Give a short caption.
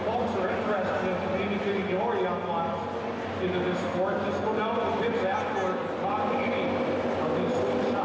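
Slingshot race car engines running on a dirt oval during a race, rising and falling in pitch as the cars rev and pass, with indistinct voices mixed in.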